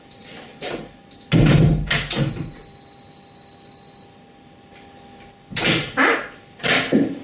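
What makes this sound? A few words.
camera beeper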